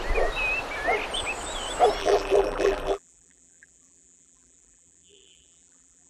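A dog barking in quick runs of short barks, about five a second, with birds chirping over it. It cuts off abruptly about two and a half seconds in, leaving near silence with a faint steady hiss and a single click near the end.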